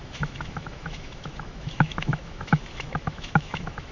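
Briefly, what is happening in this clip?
Wading through shallow water: continual splashing and sloshing with irregular knocks.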